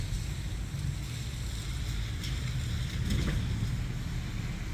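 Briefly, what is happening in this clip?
Wind buffeting the microphone: a steady low rumble.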